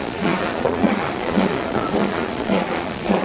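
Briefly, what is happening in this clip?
Steam locomotive working under way.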